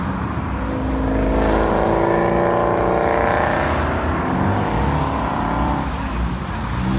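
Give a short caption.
Performance car engines revving hard and accelerating past one after another, their notes repeatedly rising and falling.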